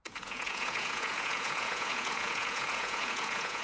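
Applause, many hands clapping densely and evenly, cutting in suddenly just after a request for a round of applause and holding steady at full strength.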